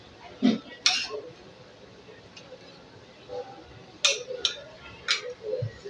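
About five short, sharp clicks at uneven intervals, a pair near the start and three more later on, with faint voices in the background.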